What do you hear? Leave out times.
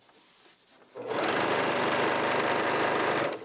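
Baby Lock Accomplish sewing machine stitching a quarter-inch seam through fabric, batting and backing. It runs in three spells.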